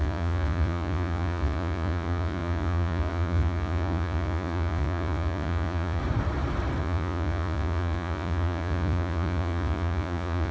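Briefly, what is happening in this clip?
Steady low rumble of a car heard from inside its cabin, the engine running, with rain on the windshield and body.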